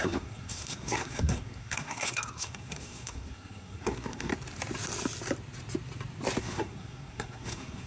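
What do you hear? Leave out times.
Hard objects being handled and set down: irregular clicks, knocks and clinks, with a few short scraping passes.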